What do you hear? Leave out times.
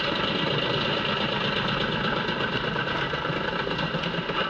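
JENZ HEM 593-R truck-mounted wood chipper running under load, chipping poplar trunks fed in by its crane. Its engine and chipping drum make a loud, steady machine noise.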